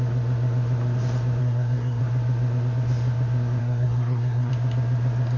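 Steady low electrical hum in the recording, with two soft short hisses and a pair of faint clicks near the end.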